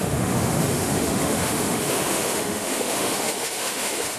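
Sea surf breaking over rocks, with foaming water washing through the gaps: a loud, steady rush that eases slightly near the end.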